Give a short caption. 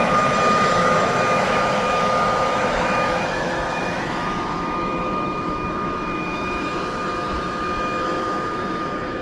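Handheld corded electric leaf blower running steadily, with a high motor whine over the rush of air. The rush swells and shifts as the nozzle is swept across the roof shingles, blowing off fallen maple seeds.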